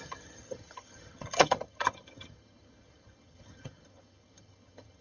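Clicks and a brief key-ring rattle as the ignition key of a VW TDI diesel is turned on, about one and a half to two seconds in, followed by only faint ticks while the glow plugs preheat for a cold start.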